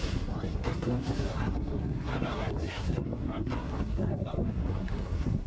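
Steady wind rumble buffeting the microphone, with sea wash and brief indistinct voices.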